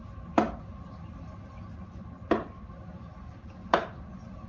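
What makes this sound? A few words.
darts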